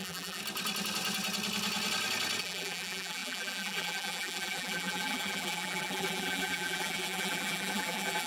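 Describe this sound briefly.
Wood lathe running with a live oak bowl blank.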